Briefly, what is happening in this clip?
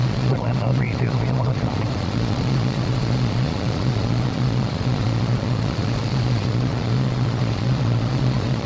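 Cessna 208B Grand Caravan's single turboprop engine and propeller running at a steady pitch, heard inside the cockpit as a loud, even low hum.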